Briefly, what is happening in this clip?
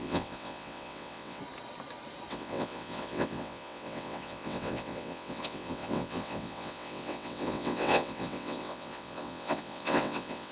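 Underwater recording of crabs feeding inside a wire crab trap: constant fast, irregular clicking and crackling as their shells and claws work against the bait and the mesh, with several louder knocks.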